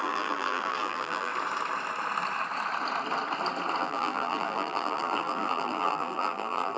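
Large crowd applauding steadily, a dense even clapping.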